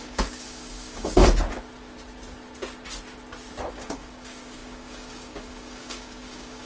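Handling noises: a few sharp clicks and knocks, with one louder thump about one and a half seconds in, over a faint steady hum.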